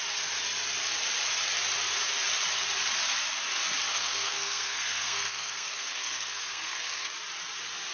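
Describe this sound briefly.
N-gauge electric model trains running on the track.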